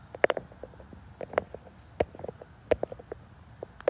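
Handling noise on a handheld phone's microphone: irregular light clicks and knocks, about a dozen, over a low steady rumble.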